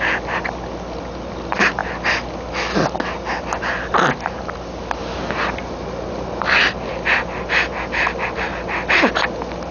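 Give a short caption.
A young baby's short noisy breaths and little vocal sounds, in about fifteen scattered bursts, a few of them sliding down in pitch.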